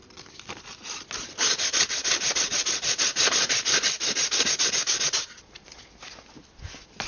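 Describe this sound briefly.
Strip of sandpaper rubbed back and forth by hand over an oak knife handle, a quick rasping hiss of strokes that comes in several spells with short pauses between them.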